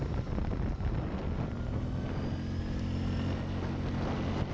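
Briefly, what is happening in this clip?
Small off-road vehicle's engine running as it drives along a dirt ranch track, with a thin whine that rises in pitch as it picks up speed.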